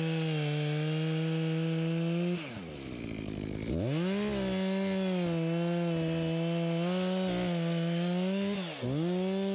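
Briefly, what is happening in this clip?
Two-stroke gas chainsaw running at high revs while cutting into a palm trunk, its engine pitch wavering as the chain bites.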